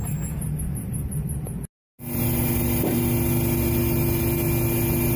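Low road noise inside the cab of a 2019 Ford F-150 on the move. About two seconds in it cuts off briefly, then a vehicle hoist's motor runs with a steady hum as the truck is raised.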